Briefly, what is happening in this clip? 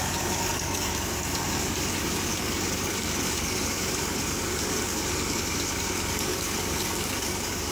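Farm tractor engine running steadily, driving a wheat thresher, blended with the thresher's own running noise as wheat is fed through it.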